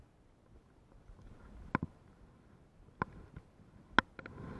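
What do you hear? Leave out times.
Sharp clicks and knocks from handling the fly rod and line.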